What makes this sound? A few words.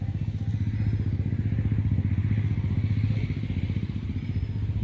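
vehicle engine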